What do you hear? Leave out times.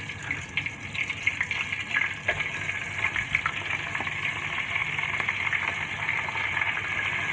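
Flour-and-egg-coated crab deep-frying in a pot of hot oil.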